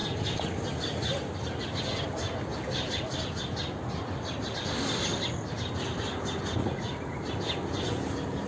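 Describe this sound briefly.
Birds chirping quietly.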